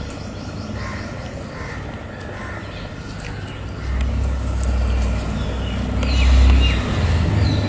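Outdoor ambience: faint chirps of small birds in the background, and a low rumble that swells from about halfway and fades near the end. A short harsh, raspy call sounds about three-quarters of the way in.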